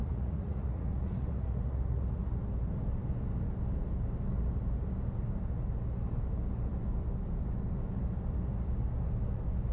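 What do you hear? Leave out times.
Iveco truck cab at highway cruising speed: a steady low rumble of the diesel engine and road noise, heard from inside the cab.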